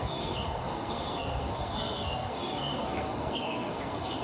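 Birds chirping in a string of short, quick high notes over a steady low background rumble.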